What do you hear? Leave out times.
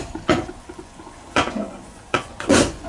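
Scattered small clicks and metallic knocks as parts of a VFR400R carburetor and its linkage are handled over a stainless steel tray.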